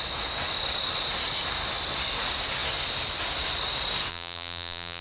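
Steam locomotive working in the distance as it approaches: a low, steady rumble under an even wash of noise, with a steady high-pitched drone throughout.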